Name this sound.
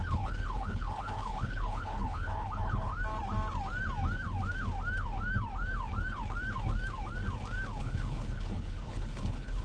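siren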